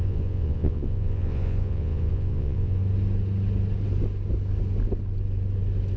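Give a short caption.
Exhaust rumble of a Stage 3 2020 Subaru WRX STI with a turbo-back exhaust, heard inside the cabin while driving: its turbocharged 2.5-litre flat-four makes a steady low drone.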